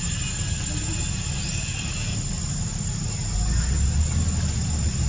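Outdoor background noise: a steady low rumble that grows louder a little past halfway, under a constant high-pitched whine, with one short rising chirp about one and a half seconds in.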